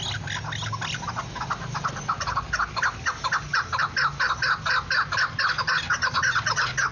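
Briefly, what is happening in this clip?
Chukar partridges calling.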